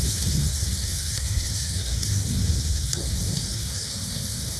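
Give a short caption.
Meat sizzling on a hot grill, a steady hiss over a low steady rumble.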